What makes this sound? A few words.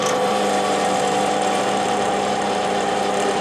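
power tool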